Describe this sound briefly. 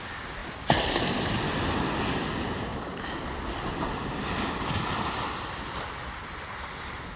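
Sea surf breaking on a sandy beach.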